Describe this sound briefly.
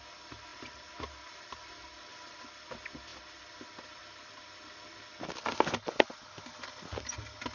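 Blankets and bundled cloth being lifted and moved off a storage trunk: scattered light knocks and handling noises over a steady faint hum.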